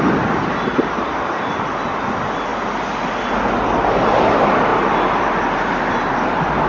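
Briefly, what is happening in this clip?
Airbus A330 airliner's jet engines running with a steady roar.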